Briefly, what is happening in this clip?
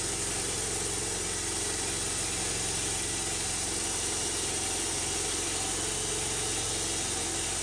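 Homemade band sawmill cutting through a dead spruce log: the engine runs steadily under load while the band blade hisses through the wood.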